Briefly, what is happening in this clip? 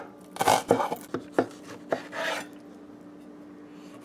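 Kitchen knife chopping on a wooden cutting board.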